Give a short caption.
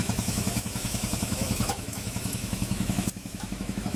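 An engine idling steadily.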